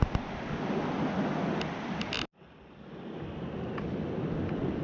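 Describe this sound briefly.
Steady rushing of a stream's flowing water.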